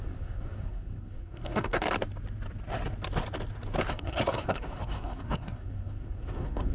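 Cardboard snack box being handled and its lid flap opened: a quick cluster of crisp cardboard clicks and crackles about one and a half seconds in, then scattered lighter taps and clicks.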